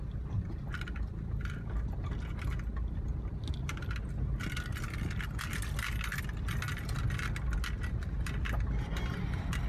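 Car driving along a wet road covered in loose gravel, heard from inside the cabin: a steady low road rumble with irregular clicks and rattles as the tyres run over the stones, busiest about halfway through.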